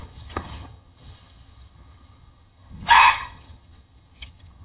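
A dog barks once, loudly and sharply, about three seconds in. Before it come a couple of brief faint scrapes of hands on a cardboard box.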